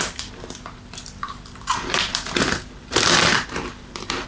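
Crunchy hazelnut spelt biscuit being chewed, with a clear plastic bag crinkling; the loudest rustle comes about three seconds in.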